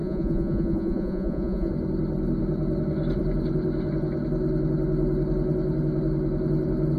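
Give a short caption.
Pickup truck engine running under load while towing, with rumbling road noise.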